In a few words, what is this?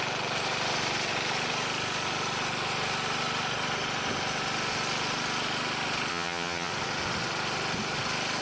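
tractor engine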